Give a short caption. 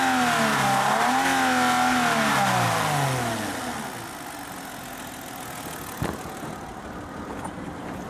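Hyundai Equus 3.8-litre 24-valve G6DK V6 held at high revs, its pitch wavering up and down as the throttle is worked.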